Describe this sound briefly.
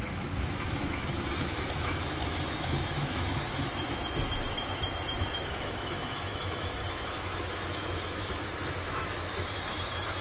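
OO gauge model trains running on DC power: small electric motors whining and wheels rumbling and clicking along the track.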